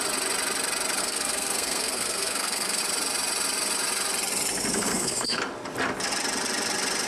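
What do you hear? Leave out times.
Benchtop drill press running under load, its bit boring tuner-post holes through a wooden guitar headstock. The holes were pilot-drilled from the back so the wood does not chip out.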